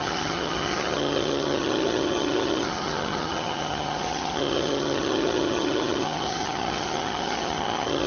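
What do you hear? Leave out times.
Rock & Rocker 1800-watt electric pressure washers running and spraying through a 40-degree tip.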